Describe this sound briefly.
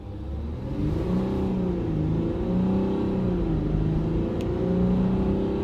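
Ram 1500 EcoDiesel's 3.0-litre V6 turbodiesel accelerating hard from a standstill, heard from inside the cab.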